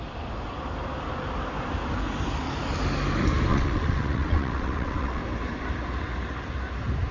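Road traffic noise, a steady low rumble that swells about two and a half seconds in and eases after five.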